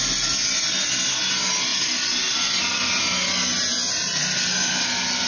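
Bench grinder's abrasive wheel grinding the edge of a steel scimitar blade held against it: a steady, high-pitched grinding of steel on stone.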